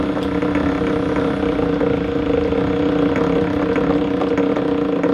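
Homemade rose engine (guilloche machine) running under its drive of a gear and a single belt: a steady hum with two held tones and faint rapid ticking.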